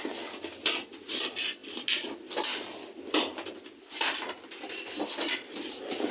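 Irregular clicks, scrapes and rattles of plastic panels and metal connector rods of a modular cube storage cabinet being handled and fitted together, with two sharper knocks around the middle.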